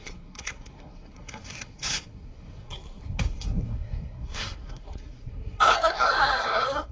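An Aseel rooster crows once near the end, a loud call about a second long that drops in pitch as it ends. A few short clucks come before it.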